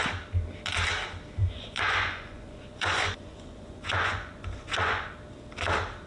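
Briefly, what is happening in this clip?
Chef's knife chopping jalapeño and red bell pepper on a plastic cutting board.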